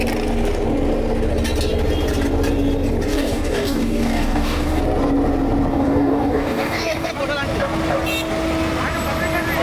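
An engine running steadily under crowd voices; about six and a half seconds in its note changes and settles higher.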